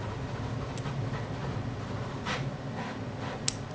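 Small handling sounds of tweezers and a plastic thermistor plug at the Elegoo Neptune 4 Plus hotend's circuit board: a few light clicks, then one sharp click near the end as the plug is pushed into its socket, over a low steady hum.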